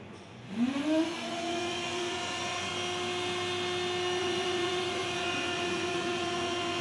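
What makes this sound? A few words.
cotton candy machine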